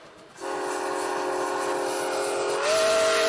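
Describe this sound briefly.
Train horn sounding one long chord of several notes.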